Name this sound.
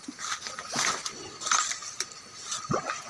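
water splashing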